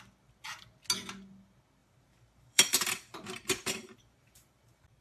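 A spoon stirring and scraping in a stainless steel saucepan of wet, chunky vegetable stew. There are three short scrapes in the first second and a half, then a quick run of scrapes and clinks against the pan about three to four seconds in.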